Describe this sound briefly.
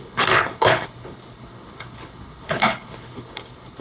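Scattered tabletop crafting sounds: grosgrain ribbon rustling and small metal tools being handled and set down, with two sharp clicks standing out, one of them scissors cutting the ribbon.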